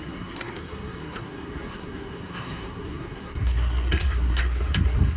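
An engine running with a steady low hum, broken by a few sharp metallic clicks and ticks; about two-thirds of the way through, a much louder low rumble comes in and holds.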